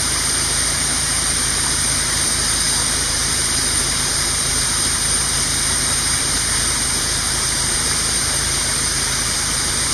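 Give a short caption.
Steady outdoor hiss with a constant high-pitched drone over it, unbroken and unchanging.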